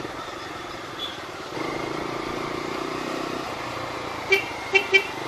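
Bajaj Dominar 250 motorcycle running steadily in town traffic, its engine note holding through the middle. Near the end a vehicle horn gives three short beeps.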